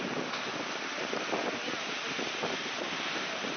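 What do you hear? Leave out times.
Steady wind and road noise on board a moving open-top tour bus.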